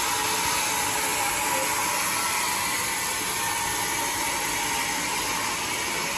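Sawmill saw running and cutting through a large teak stump: a steady mechanical noise with a steady tone in it.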